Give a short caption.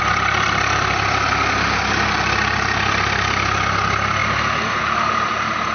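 Swaraj 735 tractor's three-cylinder diesel engine running steadily as it works through deep mud and water.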